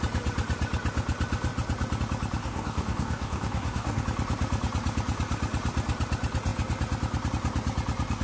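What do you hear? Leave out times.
The single-cylinder diesel engine of a công nông farm tractor-truck running steadily while the vehicle drives, a fast, even beat of firing strokes that holds the same pace throughout.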